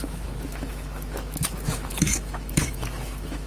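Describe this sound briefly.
People chewing and slurping buff chow mein noodles and sausages, with irregular sharp mouth smacks and clicks.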